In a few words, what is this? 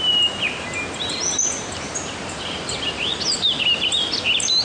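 bird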